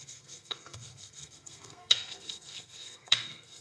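Wooden rolling pin rolling back and forth over layered dough, a soft rubbing scrape, with sharp knocks about two and three seconds in as the pin strikes the work surface.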